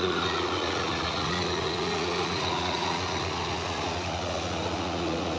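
Belarus tractor's diesel engine running steadily under a heavy load, pulling a loaded sugarcane trolley, with an even chugging firing rhythm.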